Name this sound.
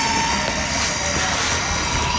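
model train motor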